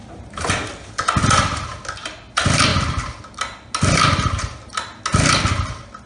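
About five hard pulls on the recoil starter of a small gasoline scooter engine. Each pull is a rasping whir as the engine cranks over, and the engine does not catch.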